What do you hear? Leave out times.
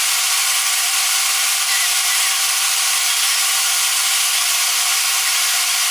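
A steady, even hiss with no separate strokes or changes.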